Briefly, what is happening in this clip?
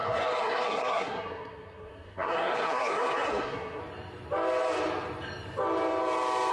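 Amtrak Siemens SC-44 Charger diesel locomotive sounding its horn in the grade-crossing pattern, long, long, short, long.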